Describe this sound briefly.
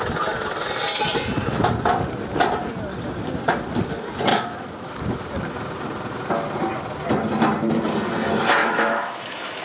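Location sound that changes with the shots.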